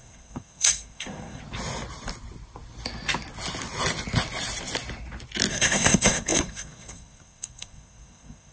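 Plastic shrink wrap on a cardboard trading-card set box crinkling and tearing as it is handled and opened. A sharp click about half a second in is the loudest sound, and the rustling is heaviest near the two-thirds mark before it goes quiet.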